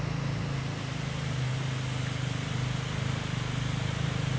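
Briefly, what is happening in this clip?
Motorcycle engine running at low speed under the rider, a steady low drone whose pitch shifts a little with throttle on a rough dirt track.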